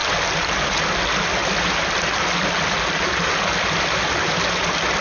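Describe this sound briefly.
Waterfall: water falling and splashing in a steady, unbroken rush.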